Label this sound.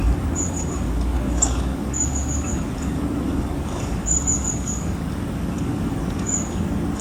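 bird chirps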